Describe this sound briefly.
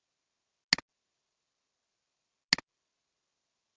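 Computer mouse clicks.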